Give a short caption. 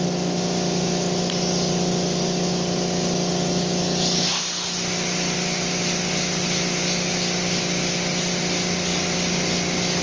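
Steady mechanical hum with a hiss over it, workshop machinery running without a break.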